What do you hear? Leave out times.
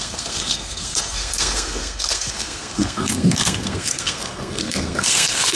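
Leaves being plucked off a small tree's twigs by hand.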